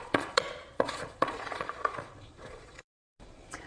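Irregular light clinks and knocks of kitchen utensils against a metal muffin tray and the countertop, several in the first three seconds, followed by a brief dropout to silence.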